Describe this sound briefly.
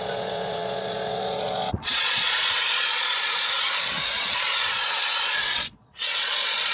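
Chainsaw two-stroke engine fitted to a bicycle running steadily.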